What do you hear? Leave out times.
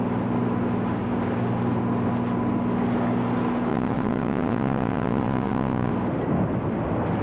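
A boat engine drones steadily.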